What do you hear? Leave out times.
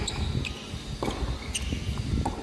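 Tennis rally on a hard court: sharp pops of rackets striking the ball and the ball bouncing, about a dozen at irregular spacing.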